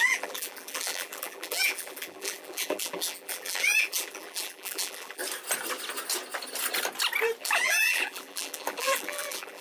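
A shovel scraping and turning a pile of mixed cattle feed on a concrete floor. Short, high chirping animal calls come again and again over it; the loudest are about three and a half and eight seconds in.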